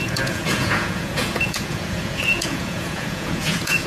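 Sharp clicks of the push-buttons on a keypad control unit being pressed one after another, four or five in all, the loudest near the end. A faint short high beep comes with some of the presses.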